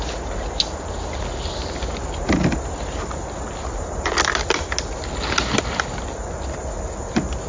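Hand food preparation at a camp table: a soft knock, then a quick cluster of sharp clicks and taps from a knife and food packaging being handled, about four to five and a half seconds in, over a steady high hiss.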